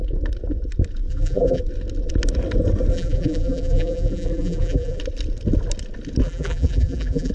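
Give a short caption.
Underwater recording of a diver swimming: muffled water rushing with many faint clicks and knocks.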